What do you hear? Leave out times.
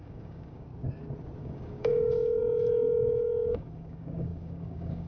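Telephone ringback tone.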